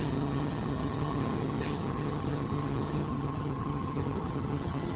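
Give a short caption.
Fukuoka City Subway 2000 series train car running, heard from above its Hitachi GTO-VVVF inverter: steady wheel and running noise with a high steady whine and motor tones.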